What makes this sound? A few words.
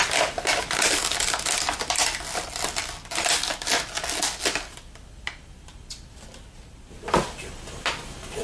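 plastic packaging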